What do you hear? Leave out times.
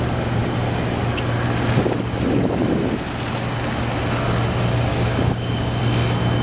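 Wind buffeting the microphone over choppy harbour water.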